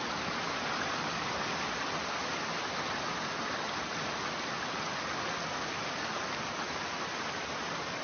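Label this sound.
stream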